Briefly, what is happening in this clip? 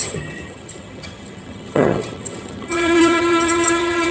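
A few dull knocks while a hand works flour in a plastic bowl.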